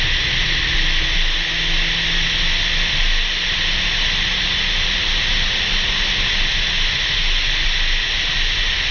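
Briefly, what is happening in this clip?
A car driving steadily at speed, heard from a camera mounted on its outside: a loud, even rush of wind and road noise over a low rumble from the car.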